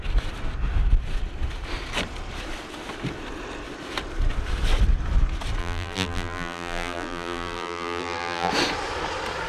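Wind buffeting the microphone in gusts, over rustling and scraping of a nylon ratchet strap being looped around a car tyre, with a few sharp clicks from the strap's hardware.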